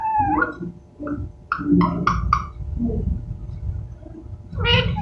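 Indian ringneck parrot vocalizing: a gliding call that rises and falls just after the start, a quick run of short sharp calls about one and a half seconds in, and another gliding call near the end.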